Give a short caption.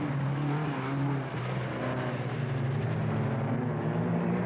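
Folkrace cars' engines revving hard on track, with a blue Saab 99 among them. The pitch climbs and drops again and again as they shift and lift through the corners, and more than one engine is heard at once.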